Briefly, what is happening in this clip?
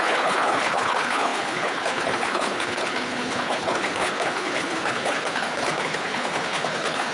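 OO gauge model train, a Bachmann Class 37 diesel hauling coaches, running past on the layout track: a steady rushing rattle of wheels on rail with many quick clicks over the rail joints, easing off a little as the coaches go by.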